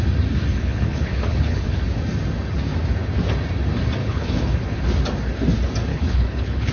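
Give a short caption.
Empty coal cars of a freight train rolling past: a steady low rumble of steel wheels on rail with clickety-clack and knocks.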